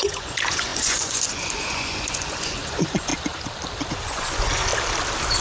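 Shallow creek water running and gurgling over gravel, with a sharp click about a third of half a second in and a few faint small knocks and splashes around the middle.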